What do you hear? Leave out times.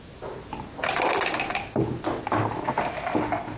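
Backgammon being played over the board: short bouts of rattling, heard as dice shaken in cups, alternating with sharp clicks as checkers are set down, turn after turn.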